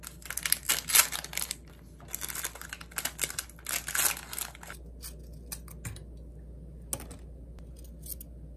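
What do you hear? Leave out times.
Plastic Oreo cookie wrappers crinkling and tearing open and the cookies rustling into a plastic zip bag.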